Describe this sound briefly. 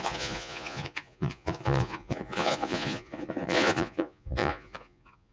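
A cardboard box being opened and its packaging handled: irregular clicks, knocks and rustling.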